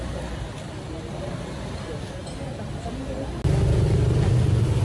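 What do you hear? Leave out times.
Street ambience of background chatter and road traffic.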